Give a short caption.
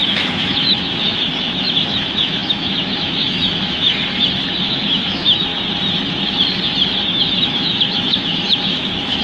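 Hundreds of newly hatched broiler chicks peeping all at once, a dense, unbroken chorus of high-pitched cheeps, over a faint steady hum.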